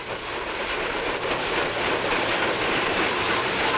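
A freight car rolling over yard switches and rail joints: a steady rattling rumble that grows a little louder in the first second or so as the car comes closer.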